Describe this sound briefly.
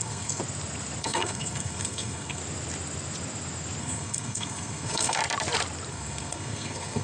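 A northern pike splashes back into the water as it is released beside the kayak.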